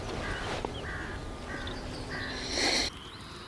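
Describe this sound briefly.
Fishing tackle being handled.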